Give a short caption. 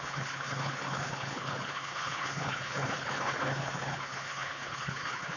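Pontoon boat's motor running steadily under way, a constant low hum, with an even rush of water and air noise over it.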